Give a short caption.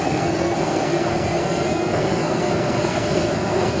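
Scania P270 street sweeper truck at work: engine and sweeping machinery running with a steady hum and a constant whining tone, its rotating brushes scrubbing grit along the curb.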